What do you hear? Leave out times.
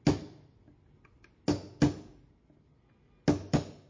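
Claw hammer tapping a steel nail set to sink nail heads just below the surface of pine boards.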